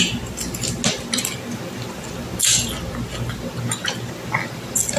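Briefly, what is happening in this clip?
Close-up eating sounds: chewing and wet mouth smacks, with crisp clicks and crackles as a cooked shrimp is pulled apart and peeled by hand. The sounds come in irregular clusters with quieter gaps between.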